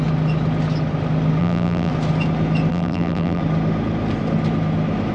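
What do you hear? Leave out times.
Peterbilt 379 semi truck's diesel engine running with a steady low hum.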